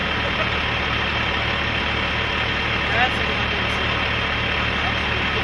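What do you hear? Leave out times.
Heavy rotator wrecker's diesel engine running steadily while it powers the boom hydraulics that hold and slowly swing a loaded cement mixer truck.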